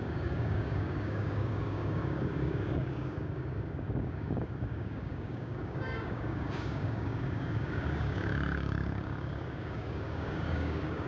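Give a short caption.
Busy city road traffic: a steady mix of motorbike and car engines and tyre noise as vehicles pass close by, with a few short clicks and higher sounds over the rumble.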